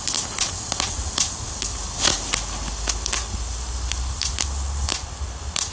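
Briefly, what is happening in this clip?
Miniature firework fountains burning with a faint steady hiss and about twenty sharp, irregular crackling pops.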